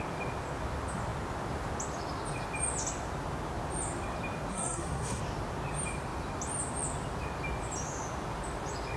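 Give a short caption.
Small birds chirping: short, high, falling chirps, scattered irregularly and sometimes several in quick succession, over a steady background noise with a low hum.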